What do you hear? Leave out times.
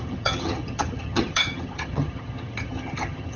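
A metal spoon clinks and scrapes against a ceramic plate of rice in many short, irregular clicks, with close-up chewing and mouth sounds from eating. A steady low hum runs underneath.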